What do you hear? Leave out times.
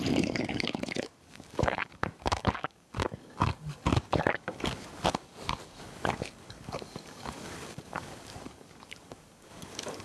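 Close-miked ice cubes being bitten and chewed: a dense run of sharp, crackling crunches.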